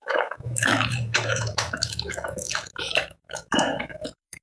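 Close-up mouth sounds of eating spicy instant noodles: noodles slurped in, then wet chewing in many short, irregular smacks.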